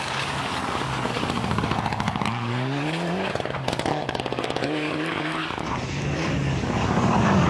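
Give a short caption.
Mitsubishi Lancer Evolution rally car engine revving hard, its pitch climbing through each gear and dropping at the shifts.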